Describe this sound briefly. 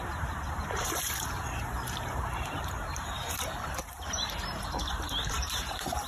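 Hooked carp splashing and sloshing at the water's surface, a few small splashes over a steady low rumble.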